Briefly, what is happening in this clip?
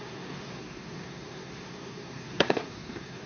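Hot air rework station blowing a steady hiss of hot air onto a circuit board to reflow a chip's solder, over a steady low hum.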